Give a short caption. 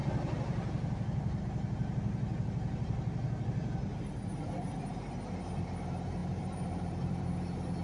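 Semi truck's diesel engine droning steadily, heard from inside the cab.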